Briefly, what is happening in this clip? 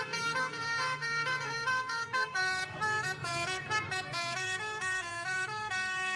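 Bus basuri horn, a multi-trumpet 'telolet' horn, playing a continuous tune of quick stepped notes.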